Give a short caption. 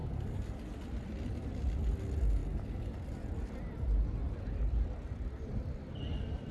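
City street ambience: a steady low rumble of road traffic with passers-by in the background.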